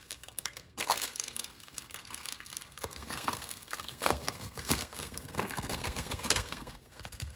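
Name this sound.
plastic bag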